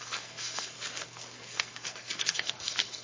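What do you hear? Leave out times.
White paper being handled, folded and rolled, rustling and crinkling in irregular short bursts.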